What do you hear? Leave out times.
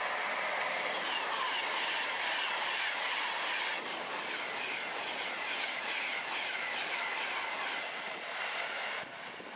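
Virgin Pendolino electric train running through a station on a curve: a loud rush of wheel and rail noise with a high, steady squeal-like whine.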